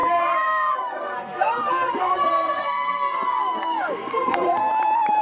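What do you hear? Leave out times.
A crowd of spectators and sideline players yelling and screaming together, many high voices held long and overlapping.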